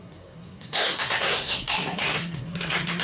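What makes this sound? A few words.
packing tape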